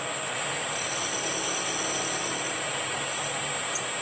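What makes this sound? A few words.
milling machine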